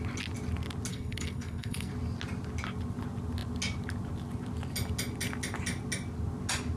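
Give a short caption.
Cat chewing and biting through a southern flying squirrel carcass.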